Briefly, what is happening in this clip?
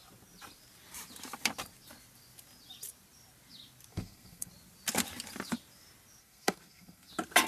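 Campingaz 12-volt cool box being opened and its contents handled: plastic bottles and freezer blocks shifted and knocked against the plastic walls.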